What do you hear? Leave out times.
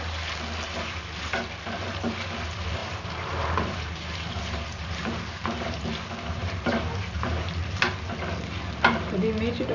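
Chopped tomatoes frying in oil in a metal wok, sizzling steadily, while a spatula stirs and scrapes the pan, with scattered sharp knocks of the spatula against the metal. A steady low hum runs underneath.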